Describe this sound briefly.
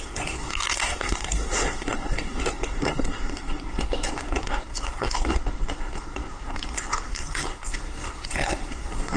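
Close-miked biting and chewing of black-coated ice cream.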